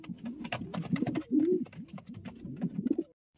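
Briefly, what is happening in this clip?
Racing pigeon cooing over and over, low rolling coos rising and falling in pitch, with a few sharp clicks mixed in.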